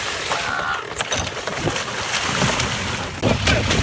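Sea water splashing and churning as a shark thrashes against the side of a kayak, with a louder burst of splashing about three and a half seconds in as the kayak capsizes and the angler goes into the water. Wind on the microphone throughout.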